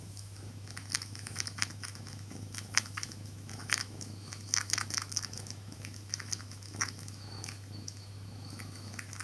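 A young tabby kitten suckling on a cotton t-shirt: soft, irregular wet smacking and clicking of its mouth on the fabric, over a faint steady hum.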